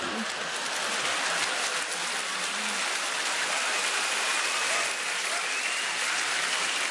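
Large audience applauding; the clapping swells about half a second in and then holds steady.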